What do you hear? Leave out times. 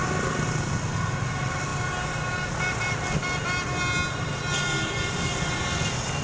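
Celebratory honking in motorbike traffic: several horns sound long held notes at once over the low running of scooter engines.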